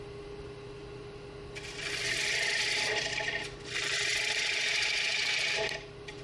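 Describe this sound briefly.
Bowl gouge cutting the inside wall of a square walnut bowl spinning on a Powermatic lathe.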